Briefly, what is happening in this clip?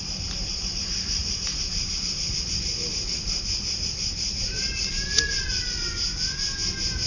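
Insects calling steadily in a high, pulsing drone, over a low rumble.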